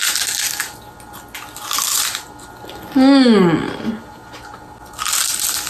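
Three crackly crunches of crisp fried buñuelos de viento (rosette fritters) being bitten and chewed. Between them, a voice slides down in pitch, like an appreciative 'mmm'.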